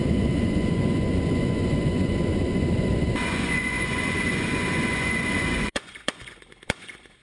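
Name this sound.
helicopter, gunfire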